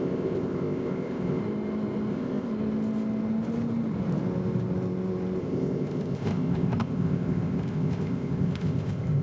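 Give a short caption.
Schäfer Mini Clubsport's engine heard from inside the cabin at full racing pace. Its pitch climbs slowly under load and drops sharply at each of several gear changes.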